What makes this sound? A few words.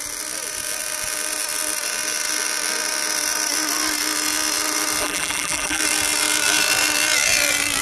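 RC boat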